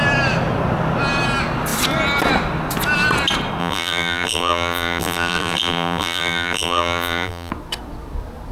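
A bird calling in a quick series of short, harsh caws, which stop near the end. Sharp tennis ball strikes and bounces come about once a second through the middle.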